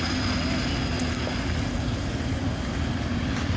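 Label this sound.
engine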